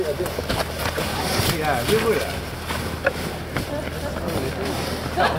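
After about half a second of silence, faint distant voices with scattered small clicks and knocks.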